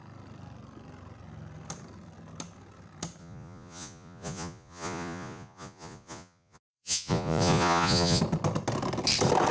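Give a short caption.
Beyblade Burst spinning tops clashing in a plastic stadium.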